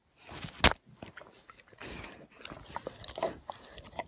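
Dog licking itself: a run of soft, irregular wet smacks and clicks, with one sharper click just under a second in.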